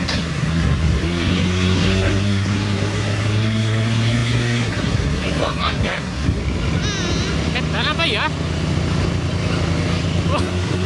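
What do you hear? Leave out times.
A vehicle driving at speed, with a steady engine drone and road noise. Short voices break in a few times.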